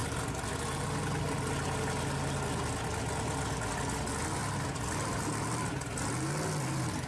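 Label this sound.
car engine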